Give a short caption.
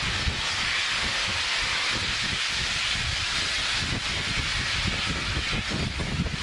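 Steam locomotive 71000 Duke of Gloucester, a three-cylinder BR Standard Class 8P, standing with steam blowing off: a loud, steady hiss.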